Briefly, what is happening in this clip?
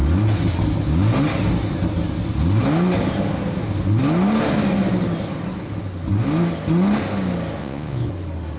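2025 BMW X7's engine and dual exhaust.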